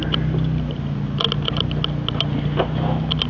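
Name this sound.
camera handling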